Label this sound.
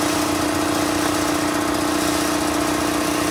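engine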